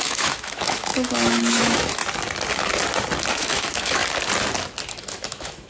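Plastic packaging crinkling and rustling as a baby clothing set is pulled out and handled, with a short hummed voice about a second in.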